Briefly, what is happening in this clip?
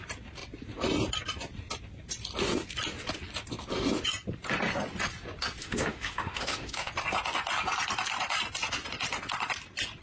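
Close-up eating sounds of two people chewing and lip-smacking on stuffed flatbreads, with a spoon sipping from a glass bowl and utensils clinking on dishes now and then.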